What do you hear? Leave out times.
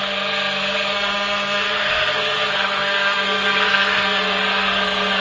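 Electric motors and propellers of a small multirotor drone whining steadily as it flies, recorded from the drone's own camera. The pitch swings as the motors spin up at takeoff.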